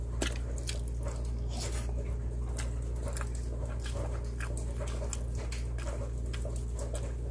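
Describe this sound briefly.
A man chewing pizza with his mouth close to the microphone, giving many small wet clicks and smacks, over a steady low hum.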